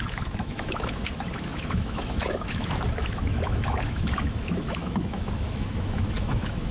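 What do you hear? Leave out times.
Wind buffeting the microphone on a kayak out on open water, a steady low rumble.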